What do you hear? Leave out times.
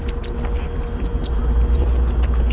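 A person chewing soft food quietly.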